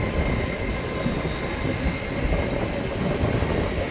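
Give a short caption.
LNER Azuma train running along the line beside the platform.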